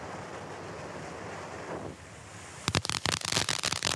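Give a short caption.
Black Cat 'Tropical Thunder' firework cake firing.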